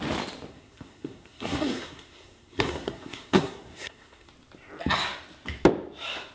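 Rustling and knocking as a person handles a duffel bag and drops it on a tiled floor, then a hard thud about five and a half seconds in as he lands on the floor himself.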